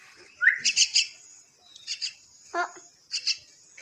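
Young common myna giving short, harsh high chirps in quick groups of two or three, repeated about once a second.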